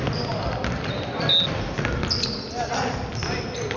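Gym sound of basketball practice: balls bouncing on a hardwood court, with scattered knocks and a few short high squeaks from sneakers, against background voices.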